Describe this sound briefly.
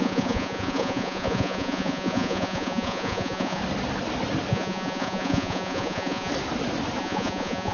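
Shallow rocky stream flowing steadily over stones, an even rush of water.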